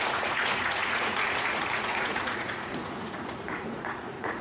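Crowd applauding at the end of a sumo bout, fullest in the first two seconds and dying away from about three seconds in.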